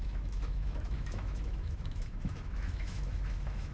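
Lada Niva's four-cylinder engine pulling a towed caravan over a rough off-road track: a steady low rumble with constant rattling and knocking from the body and hitch over the bumps.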